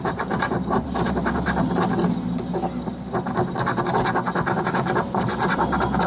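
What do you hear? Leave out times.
A coin scratching the silver coating off a paper lottery scratch card in quick, rasping back-and-forth strokes.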